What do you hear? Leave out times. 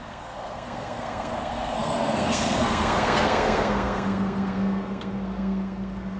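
A heavy truck passing on the road.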